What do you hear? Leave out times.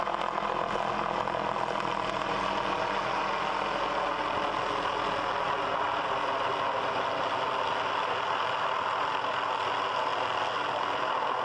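Helicopter hovering overhead: a loud, steady turbine-and-rotor drone.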